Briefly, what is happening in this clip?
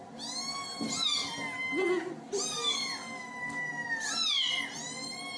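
Young kittens meowing again and again, high thin calls that rise and fall in pitch, about half a dozen of them.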